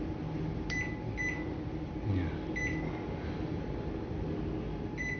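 LG microwave oven's keypad beeping four short, high beeps as its start button is pressed, and the oven does not start: its door is not fully closed.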